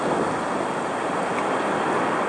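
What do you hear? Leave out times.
Storm surf whipped up by a strong cold front, breaking and washing up the beach close to the microphone.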